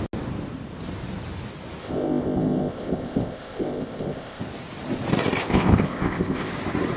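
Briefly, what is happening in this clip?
Steady heavy rain with rolling thunder.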